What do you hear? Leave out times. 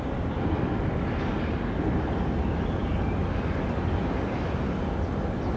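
Steady low rumble with a constant wash of noise from a large container ship passing close to shore.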